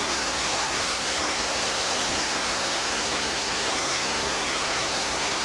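Steady rush of running water, loud and unbroken.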